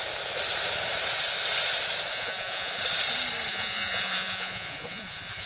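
Water poured from a plastic mug into a steel pot of frying meat curry over a wood fire, hissing and sizzling as it meets the hot pot and oil.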